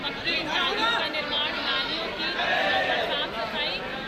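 Speech only: a woman talking into reporters' microphones, with the chatter of other voices around her.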